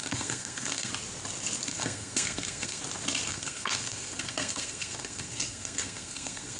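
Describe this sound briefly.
Hands crushing and breaking apart balls of reformed gym chalk in a bowl of loose chalk powder: irregular soft crunches and crackles of crumbling chalk.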